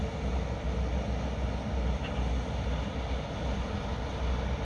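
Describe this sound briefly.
Diesel engine of a small river tug passing at a distance: a steady low drone with a faint constant hum above it.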